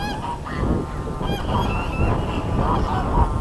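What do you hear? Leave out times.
Canada geese honking, several short calls in a row from a flock close by.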